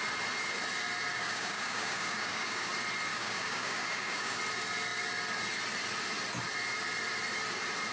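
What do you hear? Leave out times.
A 1956 Electrolux Automatic E canister vacuum cleaner running steadily with a constant high whine as its floor nozzle picks up scattered white bits from a rug.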